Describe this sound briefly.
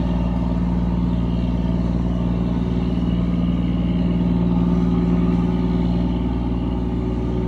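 Squid-fishing boat's diesel engine running at steady cruising speed, a constant drone with a steady hum that does not change.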